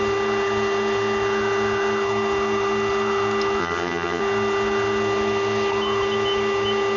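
Fairchild Metro twin turboprop in flight, heard from the cockpit: a steady low drone from the engines and propellers that pulses about four times a second, with a steady electrical hum above it.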